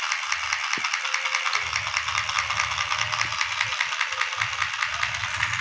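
Small electric motor and plastic gears of a battery-powered toy train whirring steadily with a fast rattling tick. From about a second in there are low knocks and rumble as the toy is handled on the floor.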